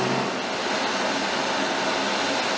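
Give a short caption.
Steady rushing machinery noise inside a cargo aircraft's hold while vehicles load it.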